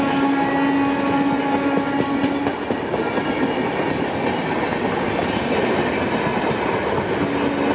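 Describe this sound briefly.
Passenger coaches rolling past at speed, with a steady rumble and the clatter of wheels over rail joints.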